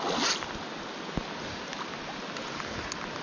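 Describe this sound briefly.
Spinning reel working against a hooked salmon.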